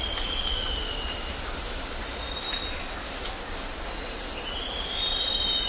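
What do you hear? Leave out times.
Birdsong over a steady high insect chirring.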